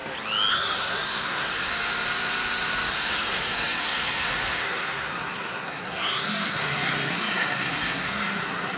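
Small two-stroke portable generator engine running while a corded electric drill plugged into it is run twice as a load, its motor whining up to speed, holding, and winding down each time. This is a governor load test: the engine is meant to pick up speed by itself when the drill loads it, and the owner finds it still needs adjusting.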